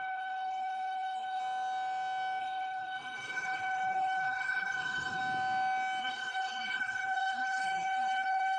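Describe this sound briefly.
Federal Signal 2001-130 rotating outdoor warning siren sounding a steady, unchanging tone, the Alert signal.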